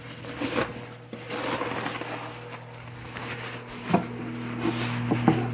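Paper towel rustling and rubbing over a ceramic plate as it is wiped dry, with a few light knocks near the end.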